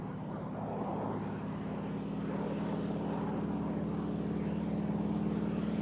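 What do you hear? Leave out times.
de Havilland Canada DHC-2 Beaver's radial engine (Pratt & Whitney R-985 Wasp Junior) and propeller running at takeoff power, growing louder as the aircraft takes off.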